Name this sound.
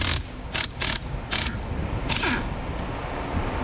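ratchet wrench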